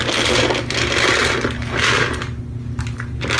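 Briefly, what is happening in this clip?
A plastic foraging cup knocked and pushed across a wood floor by a cat's nose, dry food pieces rattling inside it, in several short rattling, scraping bursts. A steady low hum runs underneath.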